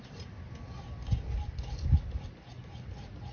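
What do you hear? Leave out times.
Handling noise from a handheld camera: low irregular thumps and rubbing on the microphone, with faint scraping and clicks.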